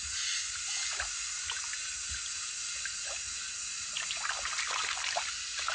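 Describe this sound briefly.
Hands splashing and scooping in shallow muddy stream water while feeling for fish.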